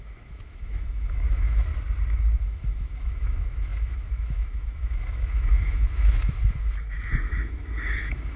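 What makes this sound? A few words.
wind noise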